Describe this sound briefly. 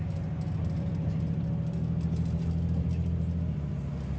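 Rapid-transit bus engine running while under way, heard from inside the passenger cabin.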